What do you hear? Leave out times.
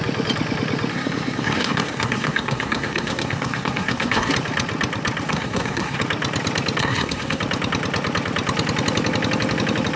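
Single-cylinder diesel engine of a two-wheel hand tractor chugging steadily under load while plowing a muddy paddy, with a fast, even firing beat.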